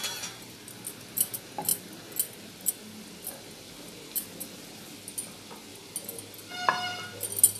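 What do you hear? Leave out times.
Masala puris deep-frying in hot oil in a steel kadhai: a faint sizzle with many sharp crackles and clinks as a steel slotted spatula presses and turns them against the pan.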